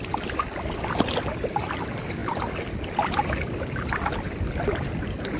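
Low rumble of wind on the microphone over shallow water washing around the legs of someone wading, with a few faint short sounds scattered through.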